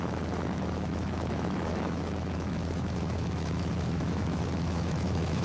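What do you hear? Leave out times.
Steady drone of an aircraft's engine heard from inside the cabin, with a deep, even hum.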